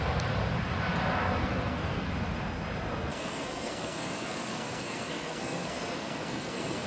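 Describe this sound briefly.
Steady jet airliner noise at an airport, first muffled as heard from inside an airliner's cabin.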